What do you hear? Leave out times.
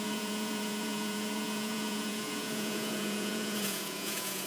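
Centrifugal juicer's motor running with a steady high hum while leafy greens are pushed down the feed chute.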